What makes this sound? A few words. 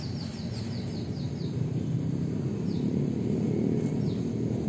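paintbrush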